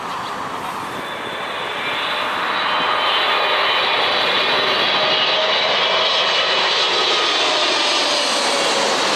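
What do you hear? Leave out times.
Boeing 777 twinjet airliner passing low overhead on final approach, gear down.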